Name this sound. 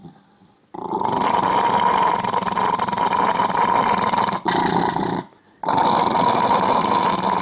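dog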